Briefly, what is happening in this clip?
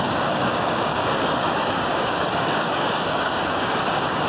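River rapids rushing over rock ledges: a steady rush of water.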